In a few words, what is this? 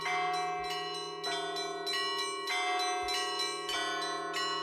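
church bell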